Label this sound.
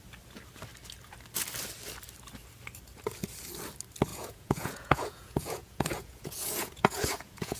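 chewing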